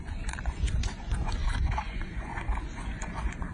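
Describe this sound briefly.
Baby macaque chewing grapes with wet, smacking mouth clicks in quick irregular succession, over a low rumble with a few dull thumps.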